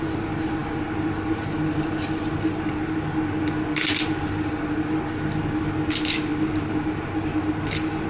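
Fresh kaffir lime leaves torn by hand: four short, crisp rips spaced a couple of seconds apart, the loudest about three and a half and five and a half seconds in, over a steady low hum.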